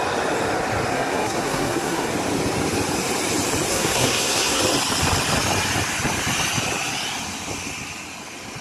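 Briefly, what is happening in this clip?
A diesel multiple-unit train running along the platform close by, with its wheels squealing thinly on the rails.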